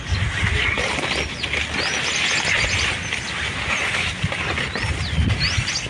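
Birds calling in short, repeated whistles that sweep up and down in pitch, over a steady outdoor hiss and low wind rumble. A single low thump comes about five and a half seconds in.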